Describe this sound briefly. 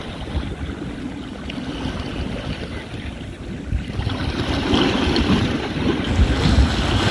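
Small sea waves washing against shoreline rocks, with wind buffeting the microphone.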